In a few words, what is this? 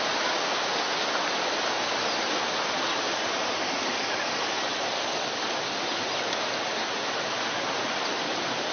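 ambient noise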